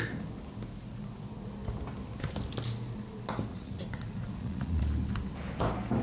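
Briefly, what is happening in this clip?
Plastic RJ45 Ethernet coupler adapter being handled and worked on with small tools: scattered sharp clicks and brief scrapes.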